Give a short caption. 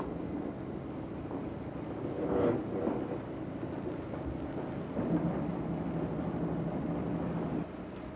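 A fishing boat's engine and deck machinery running: a steady hum over a rushing noise.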